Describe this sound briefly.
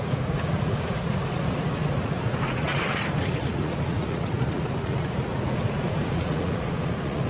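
Loud, steady wind noise on the microphone mixed with the sound of the sea.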